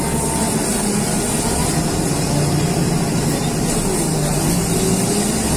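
John Deere wheel loader's diesel engine running steadily, heard from inside the cab as the machine drives and turns, with a faint whine that rises and falls in pitch.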